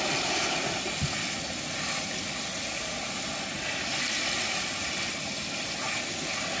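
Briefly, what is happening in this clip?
Garden hose spray nozzle jetting a fine spray of water onto plastic toys in a plastic tub.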